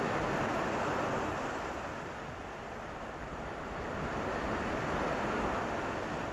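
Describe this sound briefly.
Ocean waves breaking.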